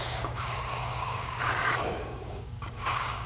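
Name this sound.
trowel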